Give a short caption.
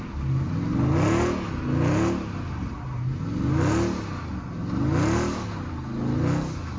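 Dodge Charger Scat Pack's 392 HEMI V8 revving in repeated rising surges, heard from inside the cabin.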